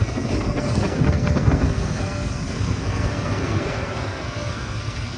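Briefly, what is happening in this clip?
Spinning cloth brushes and hanging cloth curtains of an automatic car wash thrashing and slapping against the car's body and glass, heard from inside the cabin as a continuous churning rumble.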